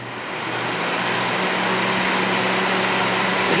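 NewAir G73 5000-watt electric shop heater cycling on under its thermostat: the fan spins up over about a second, then blows steadily with a low hum under the rush of air.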